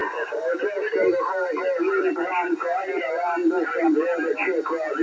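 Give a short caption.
Single-sideband voice heard through the Xiegu G90 HF transceiver's speaker.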